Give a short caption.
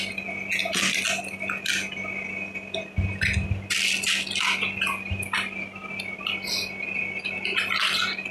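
Irregular crackling and rustling of softened cabbage leaves being pulled apart and handled by hand, a few louder crackles among them, over a faint steady high tone.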